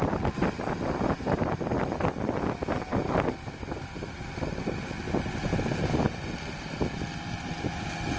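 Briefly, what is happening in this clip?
International Hydro 100 tractor's diesel engine running as the tractor drives off and turns, with heavy wind buffeting on the microphone.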